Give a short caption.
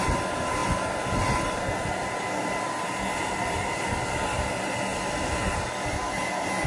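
Handheld hair dryer running steadily, blowing air onto a dog's wet fur: a constant rush of air with a steady whine.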